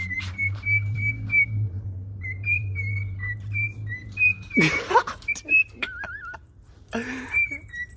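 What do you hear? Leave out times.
Cockatiel whistling a tune: a string of short, clear notes stepping up and down in pitch.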